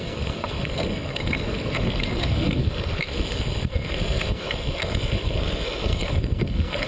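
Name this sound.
sailboat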